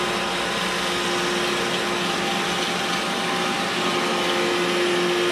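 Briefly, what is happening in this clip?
Roomba robot vacuum running across a hardwood floor: a steady whir from its suction motor and brushes, with a few constant tones in it.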